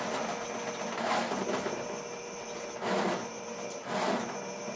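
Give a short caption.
RIDGID K-50 sectional drain machine running steadily as its spinning cable is fed into a clogged floor drain.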